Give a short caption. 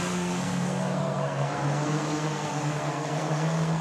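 Modstox stock cars racing on a dirt oval. Several engines run together, their note rising and falling as the cars accelerate and pass.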